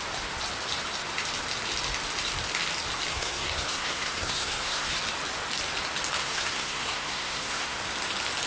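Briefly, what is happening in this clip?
Heavy tropical rain falling steadily, an even hiss of drops on leaves, water and pavement.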